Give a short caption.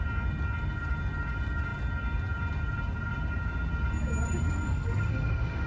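Storm wind rumbling on the microphone, with a steady high-pitched whine of several held tones over it.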